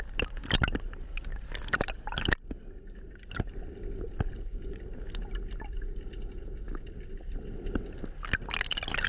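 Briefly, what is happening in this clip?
Muffled underwater noise picked up by an action camera's housing: water rushing and sloshing, with scattered clicks and knocks throughout.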